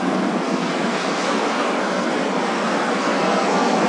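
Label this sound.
ocean waves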